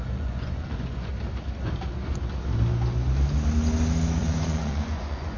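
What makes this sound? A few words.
diesel locomotive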